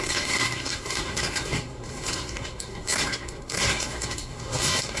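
A plastic bag inside a shipping box being handled and opened by hand: scattered rustling, with two sharp snaps about three and almost four seconds in.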